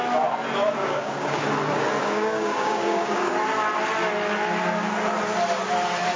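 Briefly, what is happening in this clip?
Several small junior-sedan race cars running hard around a dirt speedway oval, their engines revving and rising and falling in pitch as the pack passes and goes round the bends.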